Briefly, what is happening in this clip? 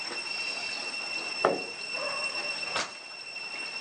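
Steady high-pitched insect drone of tropical forest over an even background hiss.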